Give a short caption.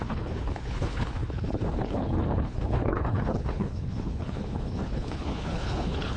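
Wind rushing over the camera microphone, with tyre and trail rumble from a hardtail mountain bike riding downhill at speed.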